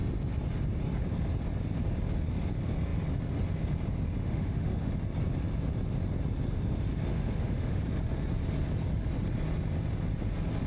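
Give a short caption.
BMW G 310 R motorcycle under way.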